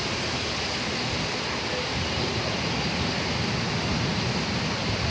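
Strong storm wind rushing through palm fronds and buffeting the microphone: a steady hiss over low, rumbling gusts that grow a little stronger in the second half.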